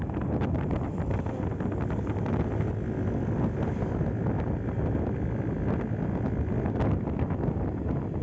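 Wind buffeting the microphone on a moving Yamaha Aerox V2 scooter, with its single-cylinder 155 cc engine and CVT running steadily underneath at cruising speed.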